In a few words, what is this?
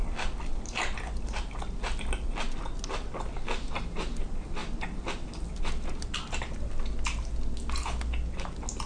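chewing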